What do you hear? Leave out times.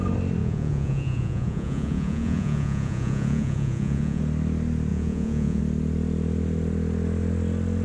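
Motorcycle engine running steadily at road speed.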